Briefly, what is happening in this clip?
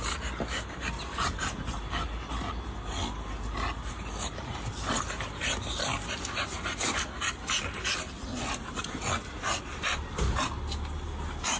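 Pit bulls and an American bully wrestling at close range: steady scuffling and dog breathing and vocal noises.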